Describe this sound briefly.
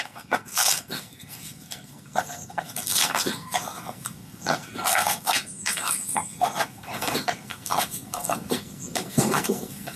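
A small metal tool scraping and gouging the fibrous inside of a hollowed coconut fruit: irregular crunching, rasping strokes with short pauses between them.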